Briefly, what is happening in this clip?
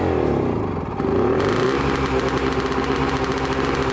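MTZ-82 tractor engine started after a piston-group replacement. It starts suddenly and runs, its pitch sinking and rising a few times before holding steady.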